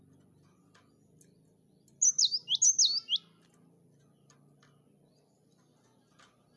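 Cinereous tit calling: a loud burst of about six sharp, high notes in two quick groups, each note a fast downward sweep, a little over one and a half seconds in. Faint ticks here and there as the bird hops about the cage.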